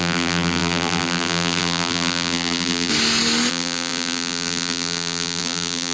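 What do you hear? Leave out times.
Competition pulling vehicle's engine at full throttle during a pull.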